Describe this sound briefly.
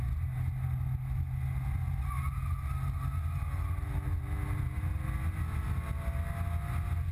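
2005 Porsche 997 Carrera 2's 3.6-litre flat-six engine heard from inside the cabin, driven hard on a race track.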